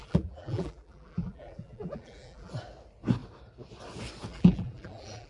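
Short, heavy breaths and grunts of effort, mixed with a few light knocks and clicks as the replacement accelerator pedal assembly is pushed about and lined up on its mounting studs. The loudest knock comes a little under four and a half seconds in.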